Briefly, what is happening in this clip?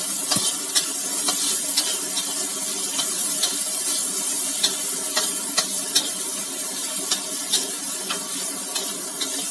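Sliced lotus root frying in a wok: a steady sizzling hiss, with a metal spatula clicking and scraping against the pan many times as the food is stirred.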